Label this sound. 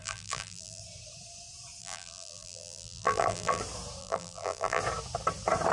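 chainsaw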